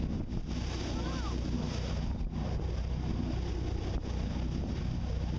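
Boat under way at speed: a steady engine hum under water rushing and foaming along the hull, with wind buffeting the microphone.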